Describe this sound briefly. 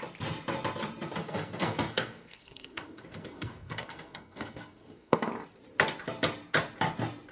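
A screwdriver unscrewing small motherboard screws from a steel computer case, making irregular metallic clicks, scraping and rattling. Loose screws clink as they are set down.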